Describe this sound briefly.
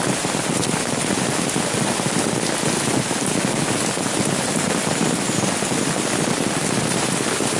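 Steady rain falling on an umbrella held overhead and on a wet paved road: an even hiss of rain with a dense spatter of individual drops close by.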